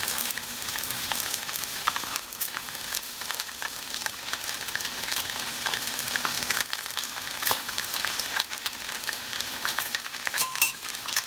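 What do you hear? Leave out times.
Small fish deep-frying in a pan of hot oil: a dense, steady crackle and sizzle of popping bubbles.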